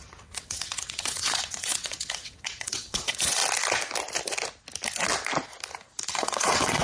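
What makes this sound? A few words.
pack wrapper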